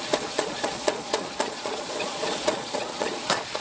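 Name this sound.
wok stir-frying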